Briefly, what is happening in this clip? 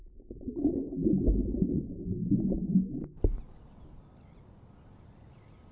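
Muffled sloshing and gurgling of water around a camera held at the waterline as a bass is released.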